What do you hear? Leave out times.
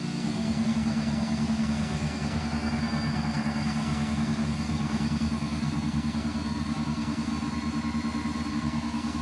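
DeWalt magnetic-base drill running against a rail car's side: a steady hum.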